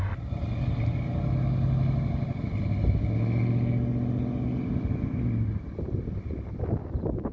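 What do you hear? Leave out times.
Cars driving past one after another, engines running and pulling away, with the sound cutting abruptly from one car to the next several times.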